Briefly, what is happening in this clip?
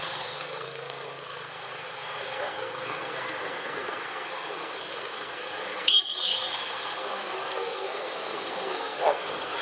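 Steady outdoor background of distant vehicles and faint voices, with a couple of brief sharp clicks.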